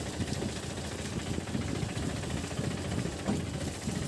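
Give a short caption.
Vehicle engine running while travelling over a rutted, muddy dirt road, with a rough, uneven rumble.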